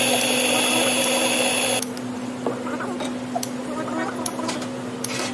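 A loud, steady mechanical whirr with a high whine cuts off suddenly about one and a half seconds in. Then come a handful of light metal clinks and knocks from an espresso portafilter and tamper being handled at a commercial espresso machine, over a steady low hum.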